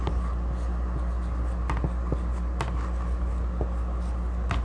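Dry-erase marker writing on a small whiteboard: light scratching with short sharp taps as the tip strikes the board, a cluster of them near the end. A steady low hum underneath.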